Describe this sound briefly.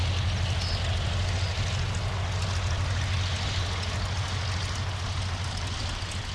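A 1917 Bristol F.2B Fighter biplane touching down and rolling out on grass, its engine running steady at low power.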